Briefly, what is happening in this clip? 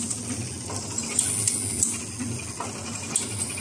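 Vertical popsicle packing machines running, a steady mechanical clatter with repeated sharp clicks and ticks from the sealing and cutting strokes.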